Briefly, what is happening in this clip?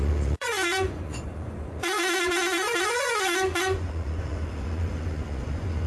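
Bus engine running with a low steady drone heard from inside the driver's cabin.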